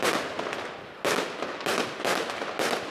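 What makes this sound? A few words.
fireworks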